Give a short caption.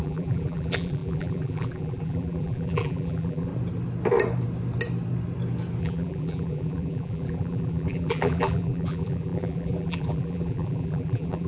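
Close-up eating sounds of a person eating tacos.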